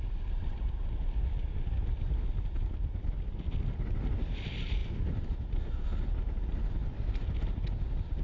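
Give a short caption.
Wind buffeting an action camera's microphone high up on a crane mast: a loud, steady low rumble.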